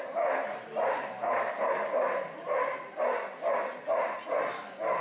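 A dog barking repeatedly and evenly, about two barks a second, keeping up the run of barks throughout.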